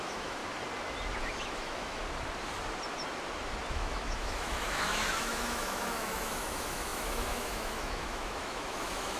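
Steady rushing of river water flowing over rocks. Near the middle a passing vehicle swells and fades over it.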